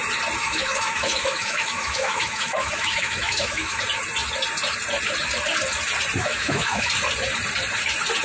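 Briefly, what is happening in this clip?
Ginataang tilapya simmering in a pot: the coconut milk bubbling with a steady hiss and small pops.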